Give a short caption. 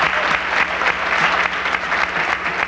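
Banquet audience applauding.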